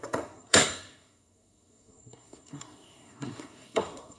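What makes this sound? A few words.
kitchen scale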